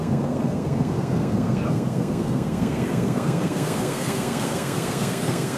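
Tour boat's engine running steadily with a low hum under a wash of water and wind noise.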